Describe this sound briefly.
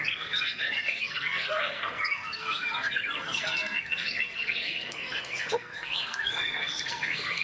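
Many white-rumped shamas singing at once in a contest, a dense overlapping tangle of whistles, trills and chattering calls.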